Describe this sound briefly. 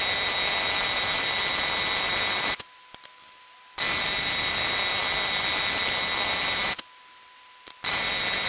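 Drill boring into a solid aluminium cylinder with mist coolant spraying: a loud, steady hiss with a high whine.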